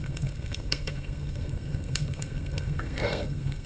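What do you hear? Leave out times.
Fish and squid curry simmering in a wok, with scattered small pops and a few brief utensil scrapes, over a steady low hum.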